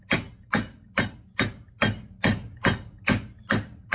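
Mallet striking the old bearing's outer sleeve, used as a driver, to seat a new bearing into a 10-inch aluminum snowmobile wheel hub. Steady, even knocks, a little over two a second, each with a short metallic ring.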